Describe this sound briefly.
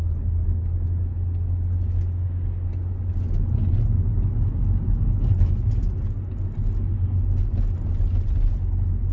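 Inside the cabin of a Kia Seltos driving at city speed: a steady low engine and road rumble.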